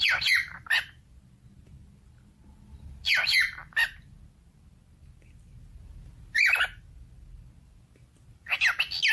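Male cockatiel talking in four short bursts of high-pitched mimicked speech, each a few syllables long, with pauses between them.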